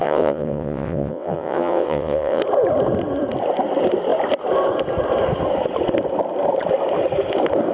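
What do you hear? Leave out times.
Muffled underwater noise picked up through a submerged waterproof camera: a steady low churning of water with many small clicks and knocks scattered throughout.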